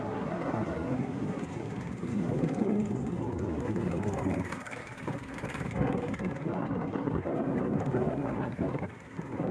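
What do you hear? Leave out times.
A vehicle driving along a rough dirt road, heard from on board.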